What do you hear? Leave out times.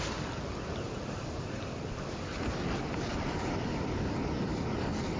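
Ocean surf breaking and washing over the shallows, with wind rumbling on the microphone.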